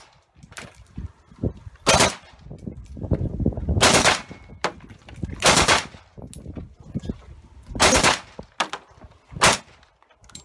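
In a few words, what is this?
rifle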